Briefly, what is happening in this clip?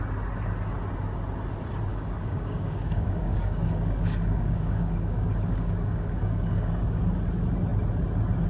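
Long Island Rail Road M7 electric train on the elevated tracks, with street traffic underneath. Most of the time there is a steady low hum.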